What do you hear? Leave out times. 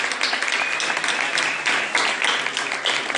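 Audience applauding steadily, a dense patter of many hands clapping.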